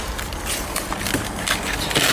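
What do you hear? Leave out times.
Duct tape being peeled and ripped off a broken plastic wing mirror housing, in several short noisy tears.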